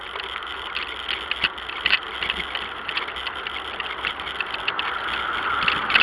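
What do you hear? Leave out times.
A bicycle rolling and rattling over a rough road.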